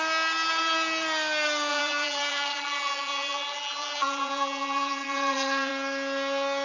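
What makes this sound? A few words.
router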